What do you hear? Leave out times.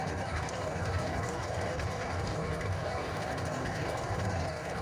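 Steady, even rushing of water around a small wooden boat, with faint scattered ticks.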